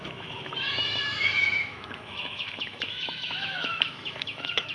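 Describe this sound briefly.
Animal calls.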